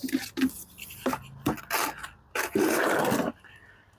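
Gloved hands scooping and handling coarse potting mix by an empty plastic nursery pot: a series of short scrapes, then a louder rush of soil lasting under a second about three seconds in.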